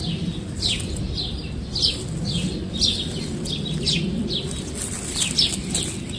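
Small songbird chirping steadily, a run of short high notes that each sweep downward, about two or three a second, over a faint low background rumble.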